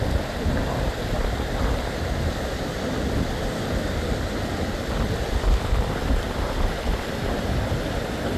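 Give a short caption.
Steady hiss of heavy rain, with two brief high-pitched cries.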